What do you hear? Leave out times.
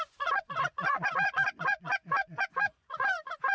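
Cackling-goose calls: a rapid, continuous string of high-pitched yelps and clucks, broken by a few brief pauses.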